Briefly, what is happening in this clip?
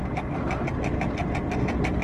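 Diesel railcar engine running, heard from the driver's cab as the train pulls slowly away, growing gradually louder, with a fast, even ticking throughout.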